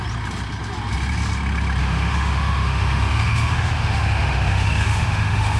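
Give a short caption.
Kubota tractor's diesel engine running as it works a sand pile, pushing with its front blade and towing a disc harrow.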